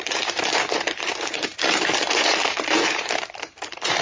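Foil snack bag crinkling as it is pulled and torn open by hand: a dense, continuous crackle with a sharper, louder rip about three seconds in.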